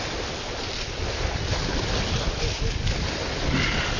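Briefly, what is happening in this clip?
Wind buffeting the microphone in a steady rumble, over small waves breaking and washing against a sloped concrete shore.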